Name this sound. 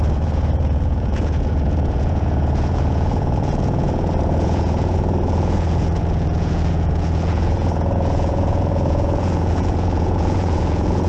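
motorcycle engine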